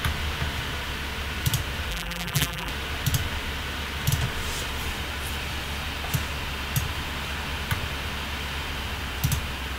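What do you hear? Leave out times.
Computer mouse clicks, about a dozen, some in quick press-and-release pairs, spread unevenly as dropdown menu options are picked, over a faint low hum.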